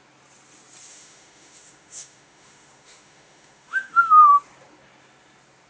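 A person whistling about three and a half seconds in: a quick rising chirp, then a longer note falling in pitch. A few faint soft clicks come before it.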